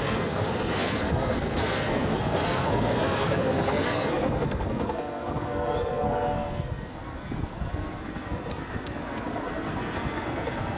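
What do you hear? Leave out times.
Double-stack intermodal freight train passing close by, its wheels clicking over the rail joints in a steady repeated rhythm over a loud rolling rumble.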